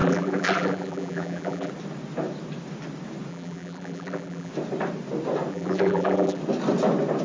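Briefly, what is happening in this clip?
Irregular clicks and knocks with rustling.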